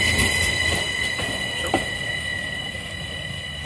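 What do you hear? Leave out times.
SBB RABe 522 Stadler FLIRT electric multiple unit pulling away and passing, its traction motors giving a steady high whine of several tones over a low rumble.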